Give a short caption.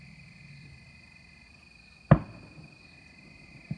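Distant aerial fireworks shells bursting across the water.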